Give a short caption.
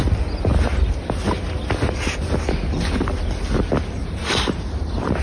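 Footsteps of a dog and a person walking through deep snow: many short, irregular crunches. A low steady rumble runs underneath.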